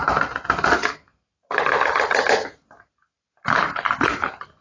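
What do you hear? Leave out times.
Cardboard soap box handled in nitrile-gloved hands, crackling in four separate bursts of rapid, fine clicks as it is gripped and turned.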